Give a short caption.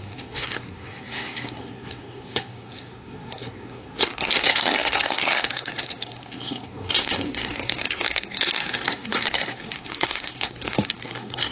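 Plastic instant-noodle seasoning sachets being torn open and crinkled in the fingers as the seasoning is shaken out, in irregular bursts of crackling.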